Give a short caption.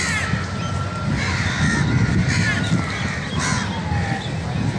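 Crows cawing repeatedly.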